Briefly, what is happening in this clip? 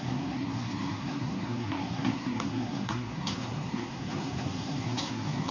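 Spoon stirring thick glutinous rice flour batter in a stainless steel bowl.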